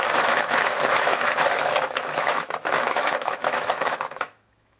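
Poker-style chips clattering as a hand stirs them around inside a cup, shuffling them to draw one at random. It is a dense run of clicks that stops about four and a half seconds in.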